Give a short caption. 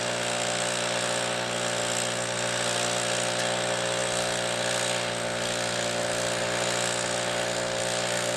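Small petrol engine running at a steady speed.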